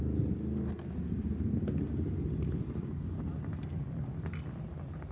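Low, steady rumble of a motor vehicle engine, with scattered sharp clicks over it.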